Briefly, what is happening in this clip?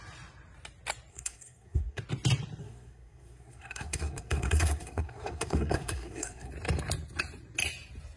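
Key and hand handling of a wall safe disguised as an electrical outlet: the key scraping and clicking in its lock, the plastic cover opening and the hidden compartment being handled.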